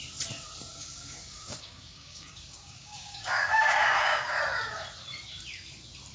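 A rooster crowing once, a single call of about a second and a half starting a little past halfway.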